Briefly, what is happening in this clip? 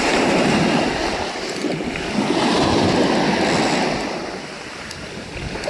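Small surf breaking and washing up a sandy beach.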